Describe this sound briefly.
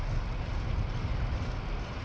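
Steady wind rumble on the microphone of a bicycle in motion.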